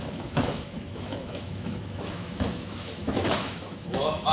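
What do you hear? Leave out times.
Scattered thuds and slaps of gloved punches and kicks and bare feet on the cage mat during an MMA bout, with indistinct voices in between.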